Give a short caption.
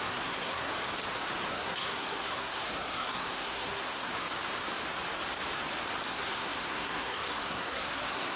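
Heavy rain falling steadily: a dense, even hiss with scattered sharp drop ticks.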